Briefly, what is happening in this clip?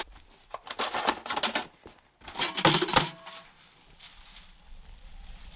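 Dried corn kernels being twisted off the cob by gloved hands: a dense, crackling run of kernels snapping loose and pattering into a container.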